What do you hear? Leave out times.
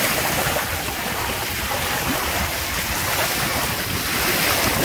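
Wind buffeting the microphone over water rushing and splashing along the hulls of a Windrider 17 trimaran sailing through choppy water.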